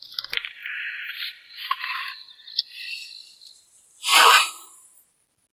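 Paper and a card folder handled and slid by hand: faint rustling with a few small ticks over the first three seconds, then a single short, louder rush of noise about four and a half seconds in.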